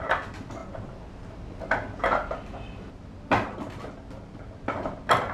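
Wing Chun wooden dummy being struck by hands and forearms: sharp wooden clacks against its trunk and arms, about six knocks at an uneven pace, some in quick pairs.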